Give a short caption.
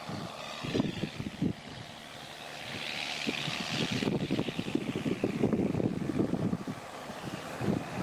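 John Deere 7810 tractor's six-cylinder diesel engine working under load as it pulls a cultivator through the soil, heard from a distance with wind buffeting the microphone.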